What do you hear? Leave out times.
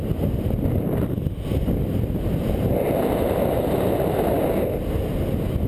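Wind rushing over an action camera's microphone in paraglider flight.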